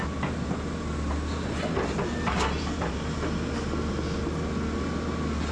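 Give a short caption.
Volvo EC220DL excavator's diesel engine and hydraulics running steadily under load as its stick rake drags through the soil.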